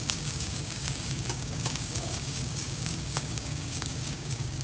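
Rice and egg sizzling on a hot steel teppan griddle while two metal spatulas scrape and chop through it, the blades striking the plate with sharp clicks now and then, over a steady low hum.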